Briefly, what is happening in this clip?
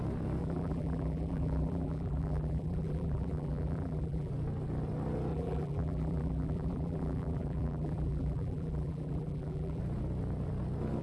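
Harley-Davidson motorcycle's V-twin engine running at road speed, heard from on the bike, with the revs rising several times as it accelerates along the road.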